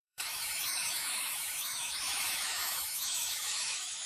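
Aerosol spray-paint can hissing steadily. It starts with a sharp click about half a second in, out of dead silence.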